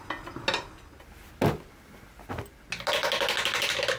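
A few light clicks and one sharp knock, then about a second of fast, even rattling clicks, roughly fifteen a second.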